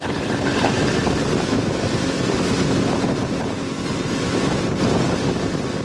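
Steady wind noise on the microphone with water noise from open water; it cuts in abruptly just after the start, out of silence.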